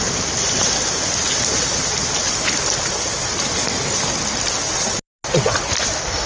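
Whole catfish sizzling on a wire grill over glowing wood embers, a steady hiss with small scattered crackles and pops from the fire; the sound cuts out for a moment near the end.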